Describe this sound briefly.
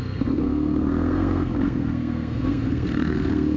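Trail motorcycle's single-cylinder four-stroke engine running steadily while being ridden.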